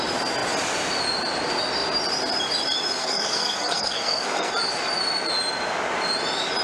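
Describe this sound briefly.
New York City subway train, R68 cars, pulling into the station and slowing to a stop: a loud, steady rumble of steel wheels on the rails.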